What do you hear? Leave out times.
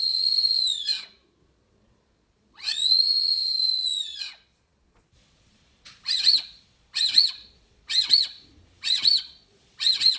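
Wooden Brazilian teal (marreca ananaí) duck call blown to imitate the duck's whistle.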